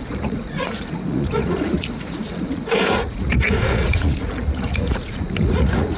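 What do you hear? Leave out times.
Single-blade paddle strokes pulling a canoe through flat water, with water swishing along the hull and wind rumbling on the bow-mounted camera's microphone.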